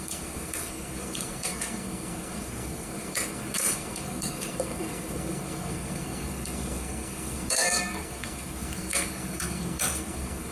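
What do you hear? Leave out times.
A spoon clinking and scraping against a plate while eating.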